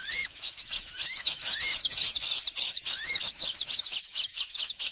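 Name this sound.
bird calls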